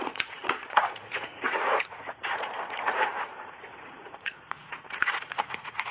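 Close-miked chewing of a mouthful of shaved ice with mixed berries: a dense run of crunches and crackles. It eases off about three and a half seconds in and picks up again with the next big bite.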